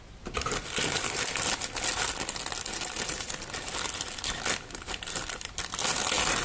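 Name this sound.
plastic bag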